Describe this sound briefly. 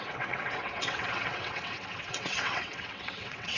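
Pot of gobindobhog rice with milk and water bubbling as it comes to the boil, with a few short clicks over the top.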